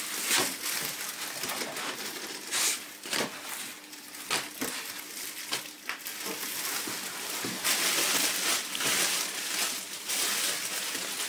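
Crisp tunnbröd (Swedish flatbread) being cut and snapped into pieces on a wooden board: a sharp crack at the start, then scattered snaps and crunches, and a longer dry rustle in the second half.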